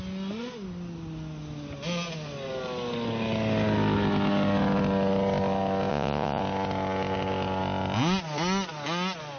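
RCMAX 46cc air-cooled two-stroke petrol engine of a 1/5-scale MCD XR5 RC rally car: running at low revs with a couple of small blips, then winding up to high revs held steady for several seconds. It drops off suddenly near the end into about four quick throttle blips, each rising and falling.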